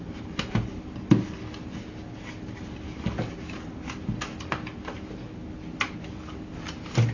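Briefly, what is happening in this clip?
Sharp plastic clicks and knocks of a vacuum cleaner floor nozzle's front cover being fitted into place by hand.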